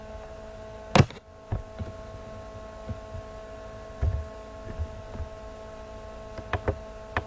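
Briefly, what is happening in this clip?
Steady hum with a few clicks and knocks over it.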